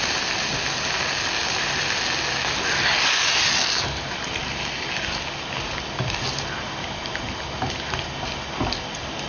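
Chopped strawberries and raspberries with sugar sizzling softly in a small saucepan as they start to cook down into jam. About three seconds in, a louder hiss lasts about a second. In the second half, small soft clicks and scrapes come from a silicone spatula stirring the fruit.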